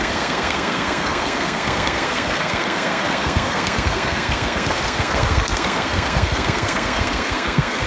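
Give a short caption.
River water flowing steadily in a continuous rushing wash.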